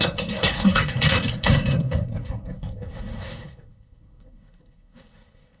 Sound effects > Other mechanisms, engines, machines
Subject : Closing a letter box with my microphone inside. You can hear it closing and the key locking it. Date YMD : 2025 June 11 Location : Albi 81000 Tarn Occitanie France. Hardware : Zoom H2n Weather : clear sky Processing : Trimmed in Audacity.